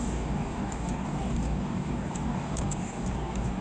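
Computer keyboard being typed on: scattered light key clicks, more of them in the second half, over a steady low background rumble.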